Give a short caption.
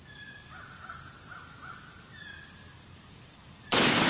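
M1 Garand rifle firing .30-06 ball ammunition: five shots.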